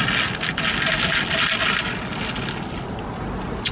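Ice cubes rattling and scraping inside a plastic cup as an iced coffee is stirred with a straw, busiest in the first two seconds, then a single sharp click near the end, over a steady low hum.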